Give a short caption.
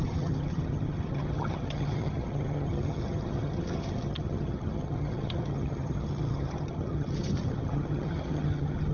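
Wind on the microphone and water splashing against a sea kayak's hull as it is paddled, with short splashes from the paddle strokes.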